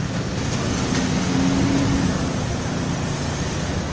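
Street traffic going by, with a passing car's low engine hum swelling and fading about half a second in over a steady road noise.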